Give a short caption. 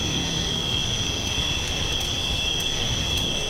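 A steady night-time insect chorus, several unbroken high trills at different pitches, over a low rumble, with a few faint ticks.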